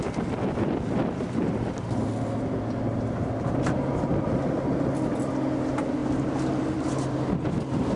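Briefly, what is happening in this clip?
Motorboat engine running under way with wind on the microphone.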